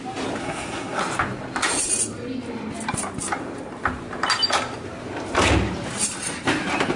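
Clicks and knocks of a hotel room door being unlocked and handled, with one loud, heavy thump a little past halfway.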